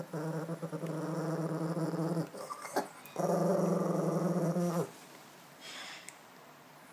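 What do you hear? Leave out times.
Tibetan spaniel growling steadily in two long stretches.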